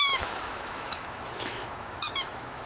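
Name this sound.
squeaky toy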